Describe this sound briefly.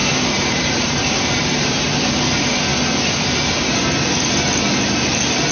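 Drum coffee roaster running, a steady mechanical whir of its motor and fan.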